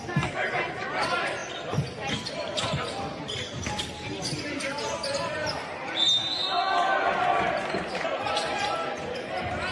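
Indoor basketball game: a ball bouncing repeatedly on a hardwood court, with players' voices and calls echoing in the gym.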